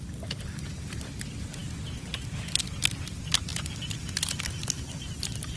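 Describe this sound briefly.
Small open fire of bamboo and twigs crackling.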